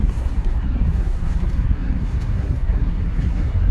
Kamogawa river, Kyoto - walk, sand, stones, dry grass ...
Kyōto-shi, Kyōto-fu, Japan